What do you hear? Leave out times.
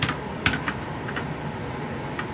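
Fast typing on a mechanical computer keyboard.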